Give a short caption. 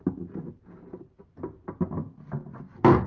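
Plywood locker cover being handled and fitted onto a wooden boat's stern, knocking and scraping against the wood in a run of light taps.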